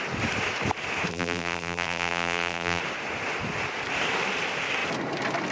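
Strong wind gusting across the microphone: a steady rush with low buffeting thumps, and one sharp click about half a second in.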